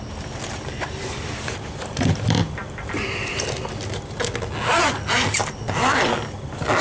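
Two knocks, then the zip of a fabric zippered pencil case being pulled open in several rasping strokes, loudest near the end.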